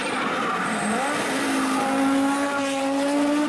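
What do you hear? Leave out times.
Audi car engine: first running at a wavering, fairly steady pitch.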